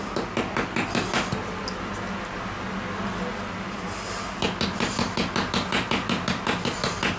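Ground paprika shaken out of a spice jar, the jar clicking with each shake. A short run of sharp clicks comes at the start, then a pause, then a steady run of about four clicks a second from about four and a half seconds in.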